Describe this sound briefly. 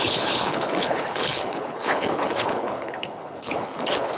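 Fly reel's drag buzzing in several bursts as a hooked Atlantic salmon pulls line off the reel, over a steady wash of river water.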